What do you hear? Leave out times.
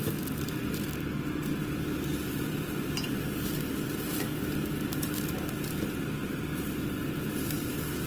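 Thin slices of A5 wagyu sizzling on the wire mesh of a gas yakiniku grill, with a few light clicks of metal tongs against the mesh as the slices are turned. A steady low hum runs underneath.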